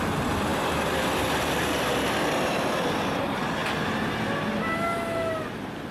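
Heavy-haul truck with a loaded lowboy trailer driving past: a steady, loud mix of diesel engine and tyre-on-road noise, easing slightly near the end.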